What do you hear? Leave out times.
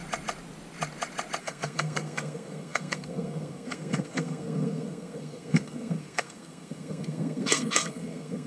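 Airsoft guns firing in several bursts of rapid clicking shots.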